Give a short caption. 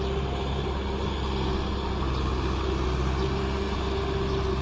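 Kubota M6040 SU tractor's four-cylinder diesel engine running steadily while it drives a rear rotary tiller through the soil, with a constant hum over the engine drone.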